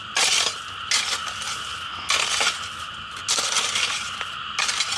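Hard objects clinking and clattering in short bursts, about once a second, six times, over a steady high-pitched drone.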